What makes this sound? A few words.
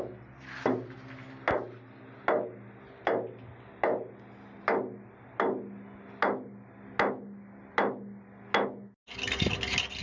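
hammer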